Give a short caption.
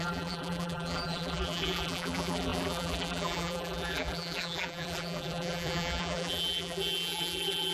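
Busy street traffic passing, with vehicle horns honking several times.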